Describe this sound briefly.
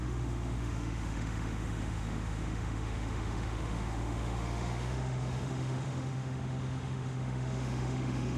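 Kubota LX2610 compact tractor's three-cylinder diesel engine running steadily under load, its front-mounted snowblower running and throwing snow.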